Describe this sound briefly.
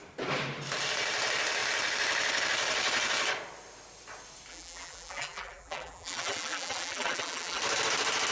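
Hand-held pneumatic tool hammering rapidly as superheater elements are fastened to a steam locomotive's superheater header.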